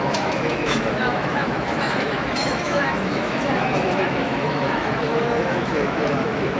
Soundscapes > Urban
Salamanca Plaza Mayor EXT ambience 26 May 2024
Plaza Mayor, Salamanca, Spain. Diners in outdoor cafes talking. Steady din of voices, plates and utensils clinking. Recorded with Samsung Galaxy smartphone.